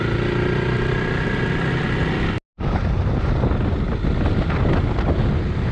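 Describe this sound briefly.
Honda CRF300 Rally's single-cylinder four-stroke engine running under way, with wind rushing over the microphone.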